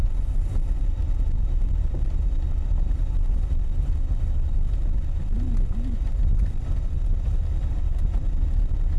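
Car driving, heard from inside the cabin: a steady, loud low rumble of engine and road noise.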